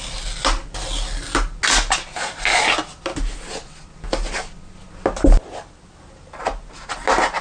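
Cardboard smartphone box being handled and opened: card rubbing and scraping against card, with short sharp snaps and taps, the loudest about one and a half seconds in and again near the end.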